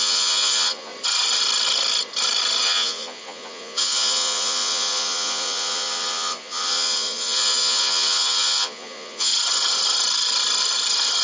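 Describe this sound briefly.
Lathe turning the inlet face of an aluminium Holset H1C turbo compressor housing: the carbide tool cutting metal with a steady, high scraping hiss. The cut drops out briefly several times.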